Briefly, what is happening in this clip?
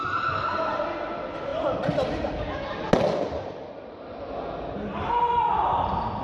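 Balloons being squeezed between players' bodies until they burst, giving several sharp bangs.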